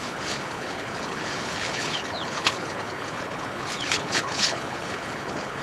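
Curved sickle blade slicing through nettle leaves and stems over a metal bowl: a sharp snip about two seconds in and three quick cuts near the middle, over a steady hiss. Short falling peeps of small birds come a few times.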